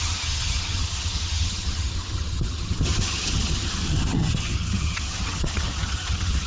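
Pork cuts and chorizos sizzling on an asado grill: a steady frying hiss with scattered small pops and crackles.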